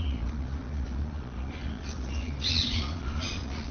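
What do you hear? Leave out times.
A newly hatched sun conure chick peeping in scattered high calls.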